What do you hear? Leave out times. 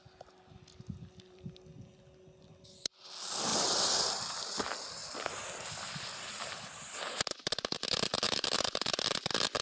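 Footsteps crunching on gravel.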